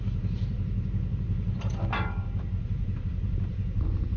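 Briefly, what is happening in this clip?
Engine idling steadily close by, a low even rumble.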